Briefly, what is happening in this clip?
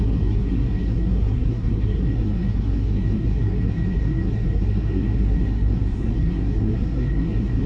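Helicopter in flight, its engine and rotor running in a steady low drone with a thin, steady high tone over it.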